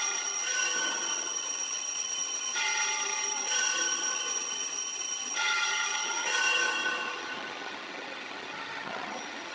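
Altar bells ringing in several shaken peals at the elevation of the chalice during the consecration, a bright high ringing that dies away about six and a half seconds in.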